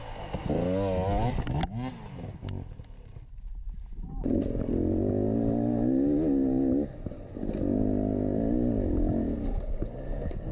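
Enduro dirt bike engine revving, its pitch rising and falling with the throttle as the bike works over rocky trail. It dips briefly about three and a half seconds in, then runs hard again with the revs swelling and easing.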